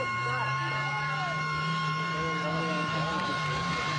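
A distant rally car engine droning, rising slightly in pitch during the first second or two and then holding steady, under the chatter of a crowd of spectators.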